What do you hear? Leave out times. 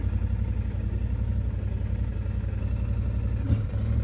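Royal Enfield Super Meteor 650's parallel-twin engine running steadily at idle through its twin exhausts.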